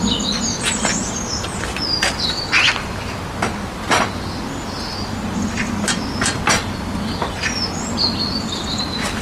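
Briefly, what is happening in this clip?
Garden birds chirping and singing over outdoor background noise.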